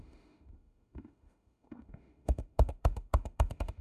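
Typing on a computer keyboard to enter a login email and password: a few scattered keystrokes, then a quick run of keys in the second half.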